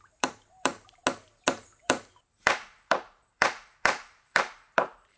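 Wood being chopped with a blade: a steady series of about thirteen sharp strikes, roughly two a second, each dying away quickly.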